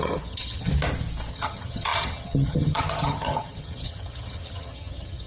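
Soaked soya chunks squeezed by hand in a pot of water: irregular wet squelches and drips, with a few short, sharp clicks.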